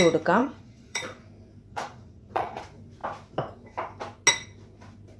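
Metal spoon stirring chopped orange peel in a glass bowl, tapping and clinking against the glass about eight times at uneven intervals. The loudest clink, about four and a half seconds in, rings briefly.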